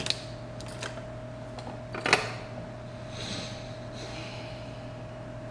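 Hands handling a Flywoo Firefly Baby micro drone: small plastic clicks and knocks, a sharper click a little past two seconds in, then a couple of soft rustles. A steady electrical hum runs underneath.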